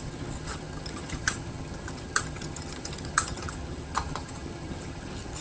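Typing on a computer keyboard: a scattered, irregular run of separate keystroke clicks.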